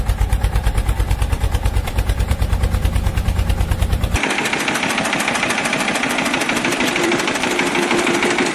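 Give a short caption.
Tractor engine running with a rapid, even putter.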